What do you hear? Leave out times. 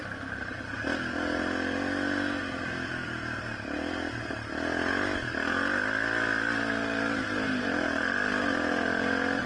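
Honda XR250 Tornado's single-cylinder four-stroke engine, heard from an onboard camera, revving up and falling back again and again as the bike is ridden around a dirt motocross track.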